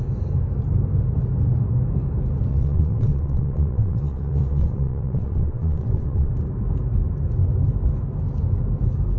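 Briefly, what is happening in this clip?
Steady low rumble of a car's road and engine noise heard from inside the cabin while driving.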